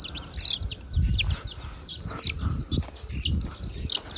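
Domestic chicken chicks peeping: repeated high, downward-sliding cheeps, about two a second. Low rumbles of handling noise on the microphone come in from about a second in.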